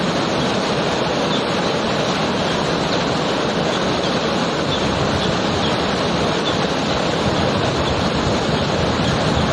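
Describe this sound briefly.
Waterfall pouring over rocks: a loud, steady rush of falling water.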